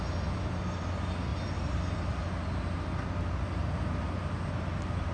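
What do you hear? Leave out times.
Steady low rumble of outdoor urban background noise, with a faint steady hum above it.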